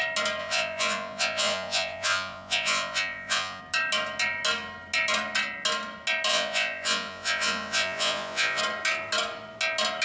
Playa Ancha - Gas Seller Percussion
Gas Seller are doing percussion at the back of the truck to announce he is passing by.
Recorded by a MS Schoeps CCM41+CCM8